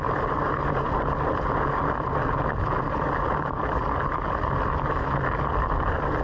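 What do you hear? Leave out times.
Steady rush of wind over a handlebar-mounted GoPro's microphone, mixed with bicycle tyres rolling over a gravel trail.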